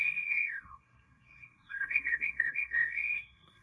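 Oriental magpie-robin (kacer) singing loud, clear 'ngeplong' whistles: one long arched note that drops away about a second in, then a warbling phrase of quick rising and falling whistles.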